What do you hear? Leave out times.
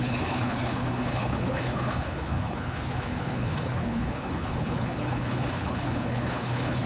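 Liebherr R 976 excavator's diesel engine running steadily under load as it digs and loads.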